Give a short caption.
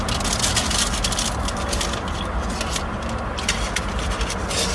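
Road traffic heard from inside a parked car: a steady low rumble.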